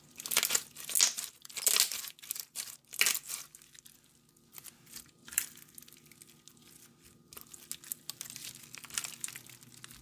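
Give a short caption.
Clear crunchy bead slime squeezed, folded and stretched in the hands, giving irregular bursts of crackling and popping from the beads.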